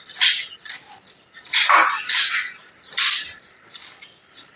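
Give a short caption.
Kitchen knife slicing spring onions on a cutting board.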